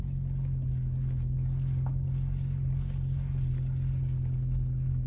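Car engine running steadily at low speed, a low even drone heard from inside the cabin while driving up a dirt road.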